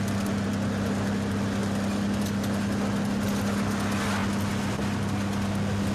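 Steady drone of a car driving at cruising speed on an asphalt road: an even engine hum under tyre and road noise. An oncoming car swishes past about two-thirds of the way in.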